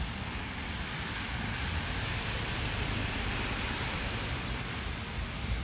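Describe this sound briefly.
Road traffic including buses on a rain-soaked road: a steady low engine rumble under the hiss of tyres on wet tarmac and falling rain.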